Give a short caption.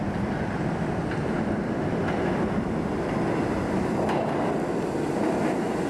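New York City Subway 1 train of R62A cars arriving at an underground station: the train runs in on its steel wheels and slows along the platform.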